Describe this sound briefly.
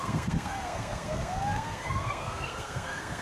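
A siren wailing.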